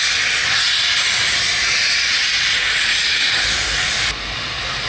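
Steam hissing from a BR Standard Class 4MT steam locomotive, a steady hiss that swells about a second in and drops abruptly a little over four seconds in. A low rumble of the train's coaches rolling comes in near the end.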